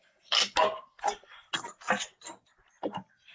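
A string of light clicks and knocks as a jigger of coconut rum is poured over ice in a glass tumbler and the jigger and a drink can are handled on a wooden tabletop. The two loudest knocks come about half a second in, with fainter ones after.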